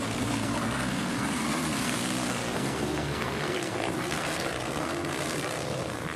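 Several motocross bikes racing together, their engines revving up and down as the riders go through the turns and jumps, a loud continuous mixed engine drone.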